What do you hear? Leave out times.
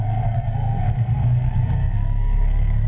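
Go-kart running flat out, heard from a camera mounted on the kart: a whine rises and falls in pitch with speed through the corners over a steady low rumble.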